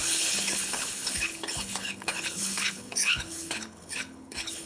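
Hot ghee tempering with mustard seeds and asafoetida sizzling as it is poured from a small pan into a pot of rasam, with scattered clinks of metal against the pot. The sizzle dies away over the last couple of seconds.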